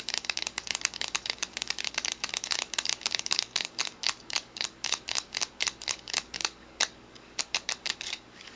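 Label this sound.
tapping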